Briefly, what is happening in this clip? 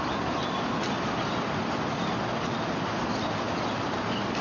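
Steady roar of passing road traffic, with faint scattered bird chirps and a steady high insect buzz over it.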